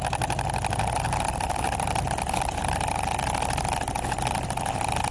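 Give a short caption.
The motor of a small outrigger fishing boat running steadily under way, loud, with a constant low drone.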